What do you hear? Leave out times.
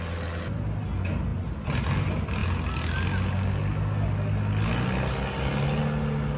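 Vintage farm tractor's engine revving up under load as it pulls a weight-transfer sled.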